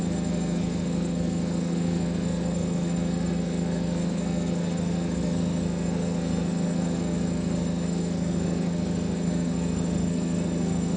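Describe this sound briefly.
Siemens Siwamat XS 1060 front-loading washing machine with its drum spinning at a steady speed: a loud, constant motor hum and whine that does not change.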